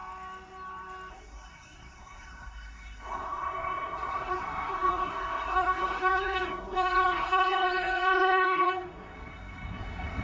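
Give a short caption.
Indian Railways electric locomotive's multi-note horn: a shorter sounding.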